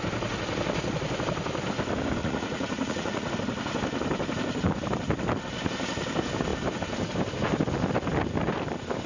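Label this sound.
engine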